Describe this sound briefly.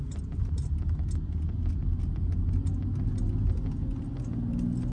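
BMW E83 X3's engine heard from inside the cabin while driving: running low.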